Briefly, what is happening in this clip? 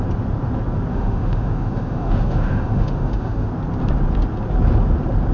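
Car cabin noise while driving at about 35 mph: steady engine and road rumble, with a few faint ticks.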